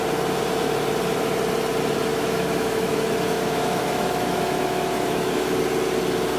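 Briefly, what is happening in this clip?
Ice-plant machinery running: a large industrial electric motor turning a belt drive behind a mesh guard, giving a loud, unchanging machine hum with two steady pitched tones.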